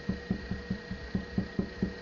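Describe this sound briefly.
An electric mixer's motor runs at a steady pitch, whipping a cream mixture.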